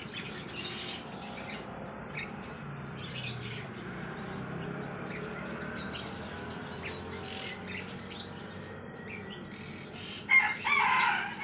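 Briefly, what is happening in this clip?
Many caged birds chirping and tweeting in short, high calls.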